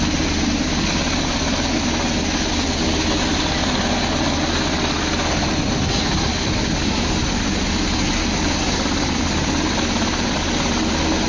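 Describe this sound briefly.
Black Hawk helicopter running steadily on the ground with its rotor turning: a constant high whine from its twin turboshaft engines over a steady low rotor drone.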